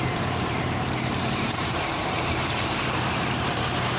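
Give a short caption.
Small waves lapping gently on a sandy shore under a low steady hum, with gull calls.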